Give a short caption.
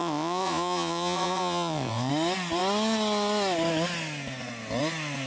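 Two-stroke chainsaw running at high revs while cutting wood.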